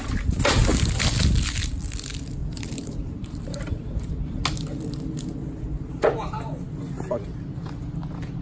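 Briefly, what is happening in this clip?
A sword blade slicing through a water-filled plastic jug on a cutting stand.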